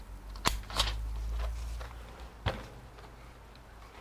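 Sharp plastic-and-metal clicks as a laptop SO-DIMM RAM module is pressed down into its slot and the retention clips catch, three clicks in all, with a low rumble of handling as the laptop is moved.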